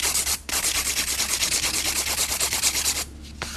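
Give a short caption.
Hand nail file rubbing back and forth on a gel nail in quick, even strokes, shaping and smoothing it. The filing comes in three runs with short pauses between, the last the longest.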